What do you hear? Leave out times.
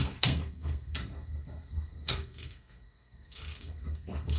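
Torque wrench ratchet clicking as the harmonic damper bolts on a Gen 3 Hemi are tightened. There are quick runs of clicks.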